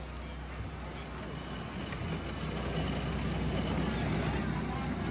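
Outdoor street ambience: a steady low motor hum under distant crowd chatter, growing louder about halfway through.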